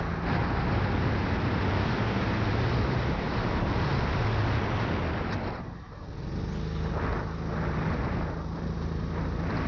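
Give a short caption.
Go-kart engine running hard, heard from on board the kart over a steady rushing noise.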